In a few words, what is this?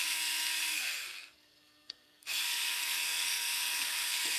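cordless drill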